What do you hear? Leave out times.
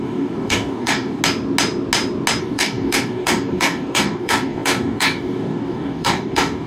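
Hand hammer striking red-hot steel plate on an anvil, forging a bevel along its edges.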